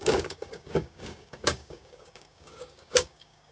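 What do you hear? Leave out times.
Clicks and knocks of a screwdriver and hands working on a small black bakelite instrument case as it is taken apart.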